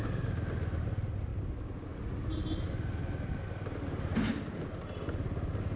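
A motorcycle engine running steadily as the bike rides slowly along a street, with road and wind noise on the camera. A brief sharp noise comes about four seconds in.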